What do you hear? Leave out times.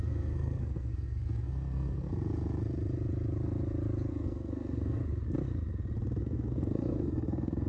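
Dirt bike engine running as the bike is ridden slowly along a rough trail.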